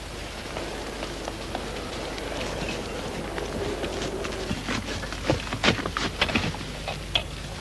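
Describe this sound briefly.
Film battle-scene machine-gun fire.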